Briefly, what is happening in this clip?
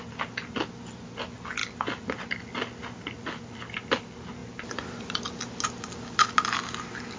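Chewing kohakutou (crystal jelly candy): many irregular crisp crunches of the sugar crust with wet mouth sounds.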